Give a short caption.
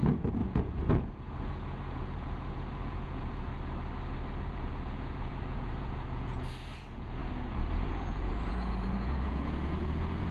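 Crane Carrier garbage truck's diesel engine running.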